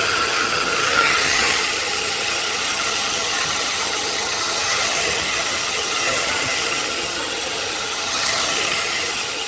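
Handheld hair dryer running steadily, blowing air while long hair is blow-dried.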